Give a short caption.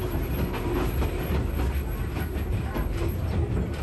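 Train wheels rumbling and clattering along the track, heard from an open passenger car, with steady clicks over the rail joints.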